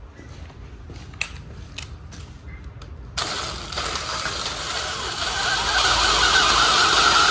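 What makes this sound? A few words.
angle grinder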